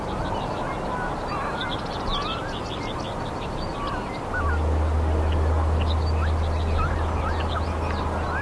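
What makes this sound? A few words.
songbird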